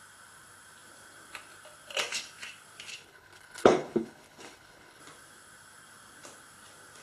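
Kitchen handling noises: a scattered series of light clicks, with one sharper knock about four seconds in, over a faint steady background hum.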